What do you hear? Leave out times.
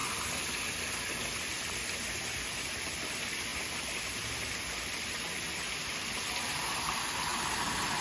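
Steady rush and splash of water from a koi pond's return jets spraying into the surface and a small waterfall spilling in.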